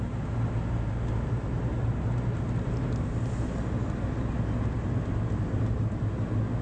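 Steady road and engine noise heard inside a moving taxi's cabin: a constant low rumble of tyres and engine.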